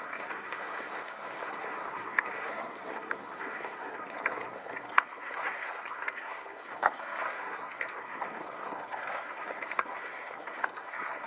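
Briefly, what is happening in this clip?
Water lapping and splashing around a kayak on the river, a steady wash with scattered sharp drips and clicks at irregular times.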